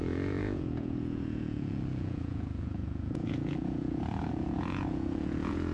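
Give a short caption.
Honda CRF250F trail bike's single-cylinder four-stroke engine running under way, its revs rising and falling, with clattering and scraping from riding over a rough dirt trail.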